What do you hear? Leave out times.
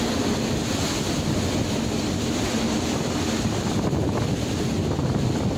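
Wind blowing across the microphone over the steady rush of a rough, stormy sea.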